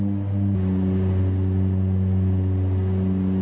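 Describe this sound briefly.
Seaplane propeller engines droning in flight, heard from inside the cabin.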